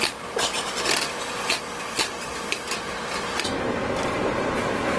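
A thin wooden stick scraping and tapping against a small metal frying pan as greens are stirred, with a string of sharp clicks over a steady hiss. The clicks stop a little past halfway.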